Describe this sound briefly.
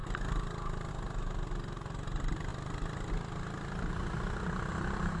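Go-kart engine heard from a camera on the kart, its pitch rising and falling as the driver accelerates out of corners and lifts off into them, over a steady low rumble.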